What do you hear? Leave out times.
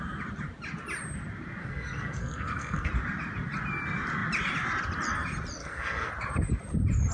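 Morning birdsong: many birds chirping and singing in short high calls over a steady chorus. A few dull low thumps break in.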